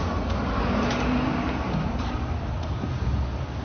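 Steady low rumble with a few sharp clicks as a glass entrance door is pulled open and walked through; the rumble drops away near the end as the door closes behind.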